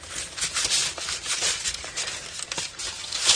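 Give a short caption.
Parchment paper crinkling and rustling as it is handled and slid under a ball of bread dough.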